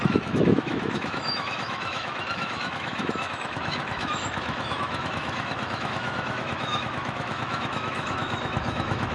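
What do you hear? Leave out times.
Vintage farm tractor engines running steadily while pulling ploughs.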